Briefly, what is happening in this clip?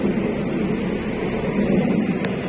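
Steady hum and road noise inside a car's cabin while it creeps along in city traffic.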